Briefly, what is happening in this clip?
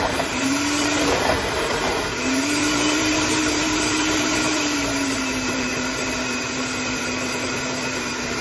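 Countertop blender running, blending ice, frozen fruit, yogurt, sherbet and apple juice into a smoothie.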